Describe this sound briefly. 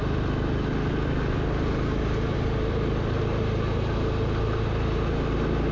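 Motorbike engine running at a steady road speed, its pitch shifting a few times, over a steady rushing noise.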